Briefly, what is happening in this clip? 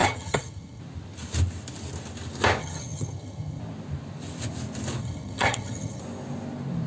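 Kitchen knife slicing an orange into thin rounds on a wooden cutting board.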